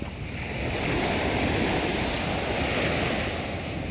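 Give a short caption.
Small sea waves breaking and washing up a sandy beach. The surf swells and eases with each wave.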